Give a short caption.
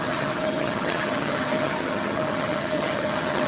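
Heavy demolition excavator at work: its diesel engine runs steadily under load with a constant whine.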